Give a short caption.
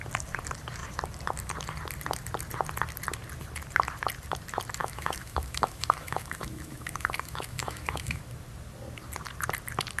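Cat eating soft wet food: rapid, wet chewing clicks.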